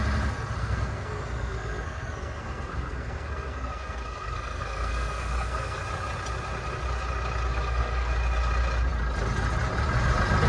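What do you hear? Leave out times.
1965 Mack B61's turbocharged Thermodyne six-cylinder diesel, heard from inside the cab while driving.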